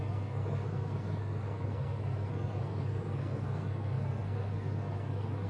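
Steady low hum with a faint even hiss and no distinct events: background room noise.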